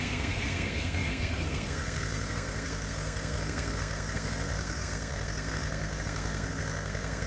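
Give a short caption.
Petrol-engine abrasive rail saw running at full speed, its disc grinding through a steel rail: a steady engine note under a shrill grinding whine.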